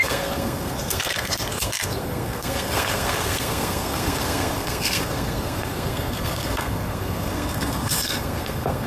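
A few sharp clicks and light handling noises from small objects being handled by hand: a quick run of clicks about a second and a half to one and a half seconds in, a single click about six and a half seconds in and a short rustle near the end, over faint room hiss.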